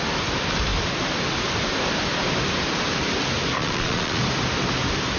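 Steady, even rushing hiss of distant flowing water, with a few faint knocks of footsteps on the trail.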